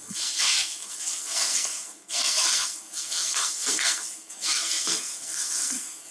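Thin plastic bag crinkling and rustling in irregular bursts, about one a second, as it is handled.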